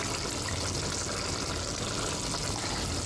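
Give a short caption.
Matar paneer curry simmering in a pan: a faint, steady bubbling hiss.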